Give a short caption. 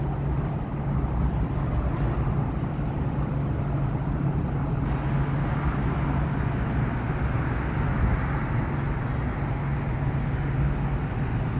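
Continuous road traffic noise from a jammed city street and expressway, with a steady low hum of engines, heard from high above.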